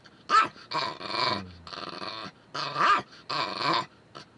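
Old Pomeranian 'chatting': a run of drawn-out vocalizations, with two short, sharp yaps about half a second and three seconds in. It is playful 'talking' back to her owner, not aggression.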